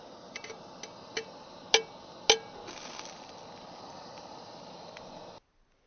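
Metal cookware clinking: a pan and its lid knocking against a blue enamel plate while fajitas are served, several light taps, then two loud ringing clanks about one and a half seconds in, followed by a brief scraping hiss. A steady rushing noise runs underneath and cuts off abruptly near the end.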